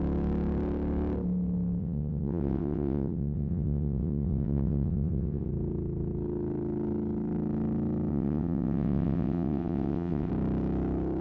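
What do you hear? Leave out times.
Triumph Speed Twin 1200's 1200 cc parallel-twin engine running under way. Its note rises and falls several times as the throttle is opened and closed.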